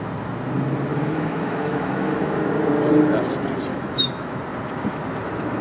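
A steady engine hum from a passing vehicle, swelling to its loudest about halfway through and then fading.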